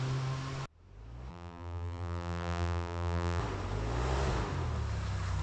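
Off-road side-by-side (SSV) race vehicle engines revving. The sound cuts off abruptly about a second in, then an engine comes back in faintly and grows louder, its pitch rising and falling as it revs.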